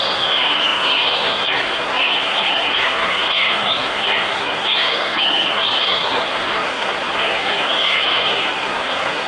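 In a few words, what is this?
birds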